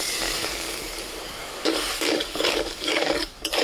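Granulated sugar poured from a bowl into a metal kadai with a little water, a steady hiss for about two seconds, then a flat metal spatula scraping and stirring the sugar around the pan in quick strokes: the start of making a sugar caramel.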